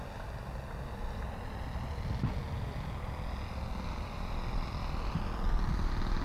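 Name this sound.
model airplane engine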